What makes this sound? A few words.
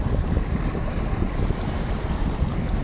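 water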